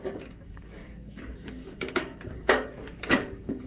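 Metal parts inside a Peterbilt 379 door being worked by hand behind a diamond-plate panel. Soft rattling gives way to four sharp metallic clicks about half a second apart in the second half.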